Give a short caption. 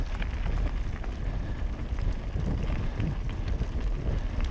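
Wind buffeting a helmet camera's microphone while riding a mountain bike down a rocky gravel trail, a steady low rumble with tyres on loose stones and frequent sharp clicks and knocks from the bike.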